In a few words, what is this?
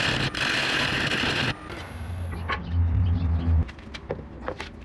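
wood lathe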